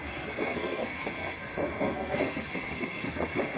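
Express passenger train's coaches rolling past at speed, wheels knocking over the rail joints. A high metallic wheel squeal rises over the rumble twice, for about a second and a half each time.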